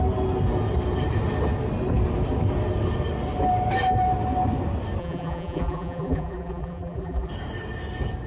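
Hiroden 3800-series 'Green Liner' articulated tram's wheels squealing as it takes a sharp curve, with shifting high squeal tones, the loudest about four seconds in, over the rumble of the cars and a few knocks. The sound fades near the end as the tram moves off.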